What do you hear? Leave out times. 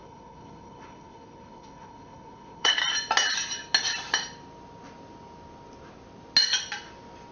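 Metal spoon scraping and clinking against a stainless steel saucepan as thickened glaze is scraped out, in short bouts.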